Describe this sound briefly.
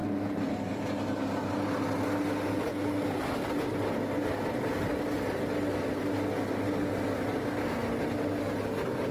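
Homemade plastic shredder running steadily with a constant mechanical drone while plastic bottles and bags are fed into it.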